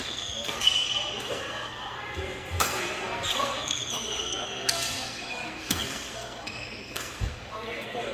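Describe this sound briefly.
Badminton play in a large hall: sharp racket hits on the shuttlecock, court shoes squeaking on the wooden floor, and players' voices in the background.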